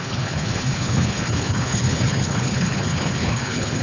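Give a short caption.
Long freight train of open and covered goods wagons rolling past close by.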